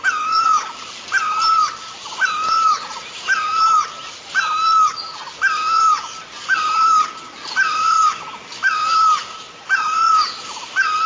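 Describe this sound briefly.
Great barbet calling.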